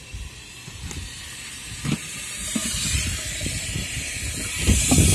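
Water hissing as it sprays in through the float valve of a rooftop solar water heater's feed tank, the hiss growing louder over the last few seconds, with a knock near the end.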